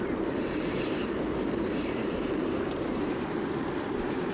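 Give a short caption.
Spinning reel being cranked on a retrieve.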